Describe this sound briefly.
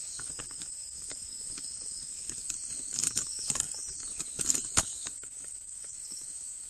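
A steady high-pitched tone.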